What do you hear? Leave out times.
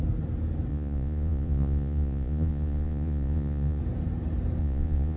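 Car cabin noise while driving on a wet road: a steady low rumble of engine and tyres, with a faint engine drone that shifts in pitch several times as the speed changes.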